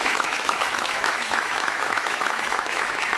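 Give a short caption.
Audience applauding: a steady round of many people clapping that starts a moment in.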